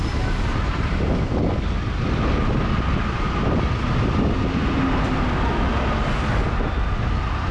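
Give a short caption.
City street traffic: bus and car engines running and passing close by, with a steady rumble throughout.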